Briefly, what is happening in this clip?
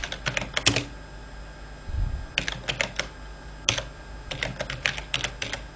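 Computer keyboard keys tapped in short bursts with pauses between, as a terminal command is typed out key by key.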